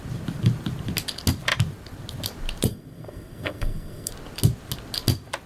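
Hand rubber brayer rolled back and forth over paper on a lino block, a soft low rumble at first, then irregular clicks and taps, a few of them sharp. The rolling presses out air bubbles so the photocopy bonds to the matte medium for the image transfer.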